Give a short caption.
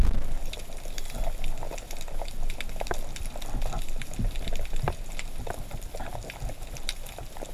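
Underwater sound picked up by a GoPro in its waterproof housing: a steady fizz of fine clicks and water noise.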